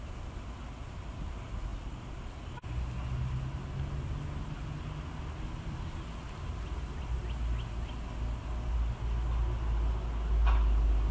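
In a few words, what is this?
rumble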